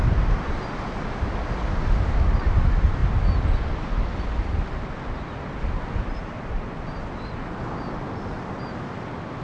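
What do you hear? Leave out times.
Ocean surf breaking on the beach and rock shelf, a steady wash.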